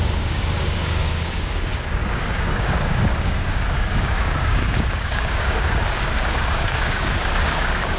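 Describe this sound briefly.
Land Rover 4x4's engine running at low revs while driving a trail, under a steady rush of wind on the camera microphone, with an occasional knock from the vehicle.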